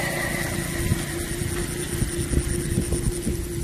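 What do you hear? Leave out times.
Wind buffeting the microphone: a low rumble with irregular thumps, over a steady faint hum.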